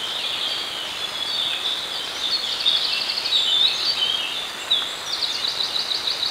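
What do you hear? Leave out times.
Several wild songbirds singing in woodland, with overlapping chirps, phrases and fast trills over a steady hiss.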